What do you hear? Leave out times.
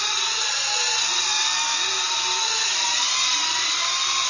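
Duratrax Evader RC truck's electric motor and gearing whining, the pitch rising and falling as it spins donuts on wet pavement.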